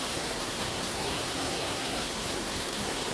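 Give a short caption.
River water rushing over rocks in a steady, even hiss with no breaks.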